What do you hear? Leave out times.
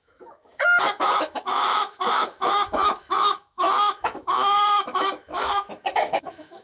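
Chickens cackling.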